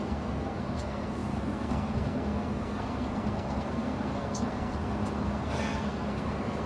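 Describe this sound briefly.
Coach bus engine and tyre noise, heard from inside the cabin while cruising at motorway speed: a steady drone with an even low hum.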